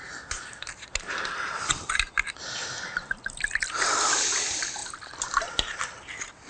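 Red wine poured from a bottle into a glass mixing bowl, splashing and trickling, with small clicks and knocks of bottles being handled around it.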